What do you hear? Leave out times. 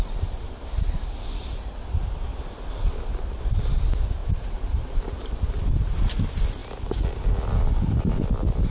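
Outdoor ambience: an irregular low rumble of wind gusting on a phone microphone, with leaves rustling and a few handling clicks.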